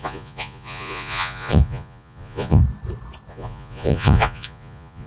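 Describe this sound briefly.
Handling noise from a phone being moved about: scattered clicks and knocks, a few dull thumps and a short rustle.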